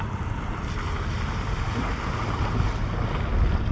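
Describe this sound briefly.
Wind buffeting the microphone.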